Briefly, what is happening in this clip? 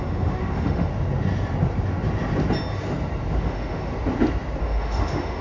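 E233-1000 series electric commuter train running on the line, heard from inside the train.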